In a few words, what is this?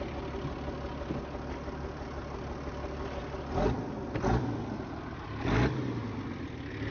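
tractor engine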